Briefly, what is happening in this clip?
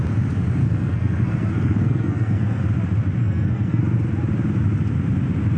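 Steady, low din of many motorcycle engines running together in dense, slow-moving port traffic, with cars among them.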